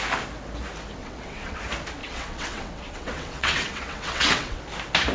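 A paintbrush swishing and scraping across a wall in quick, irregular strokes, several short swishes, the loudest in the second half.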